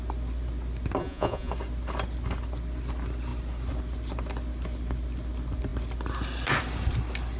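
Scattered small metallic clicks and taps as a steel coil mandrel is worked against the coils and posts of a stainless rebuildable dripper deck, over a faint steady low hum. A few clicks come about half a second in, and the sharpest, loudest one comes near the end.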